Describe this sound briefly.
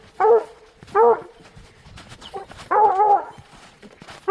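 Hunting hounds giving tongue while tracking a wild boar's scent on the lead: a quick run of high, yelping cries.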